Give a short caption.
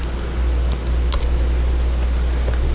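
Light clicking of a computer keyboard and mouse.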